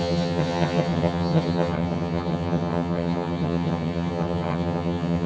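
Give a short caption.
Jamalpur–Malda Intercity Express running at speed, heard from aboard the coach: a steady rumble of wheels on rail with frequent clicks and clatter over the track.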